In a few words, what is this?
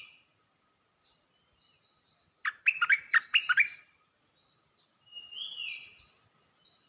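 bulbul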